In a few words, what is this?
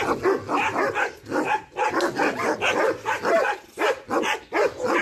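dog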